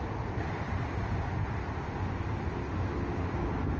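Motorway traffic heard from about 70 metres away: a steady, loud rumble of many passing vehicles blending together, with no single vehicle standing out.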